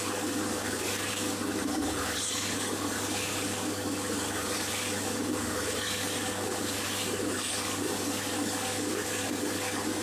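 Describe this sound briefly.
Hyco push-button hand dryer running: a steady rush of warm air over a constant motor hum.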